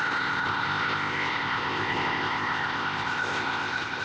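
Massey Ferguson tractor's diesel engine running at steady revs as the tractor churns through deep mud, the engine note holding an even pitch throughout.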